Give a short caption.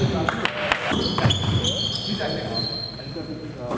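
Live basketball game sound: the ball bouncing on a hardwood court, sneakers squeaking and players calling out to each other.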